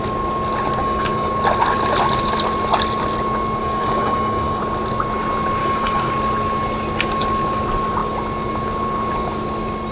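Electrofishing rig's power unit running, a steady high-pitched whine with a low hum beneath it over a steady hiss, with a few faint clicks.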